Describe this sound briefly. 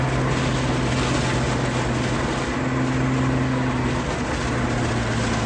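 Muffler-deleted Lexus IS250 2.5-litre V6 exhaust droning inside the cabin while driving.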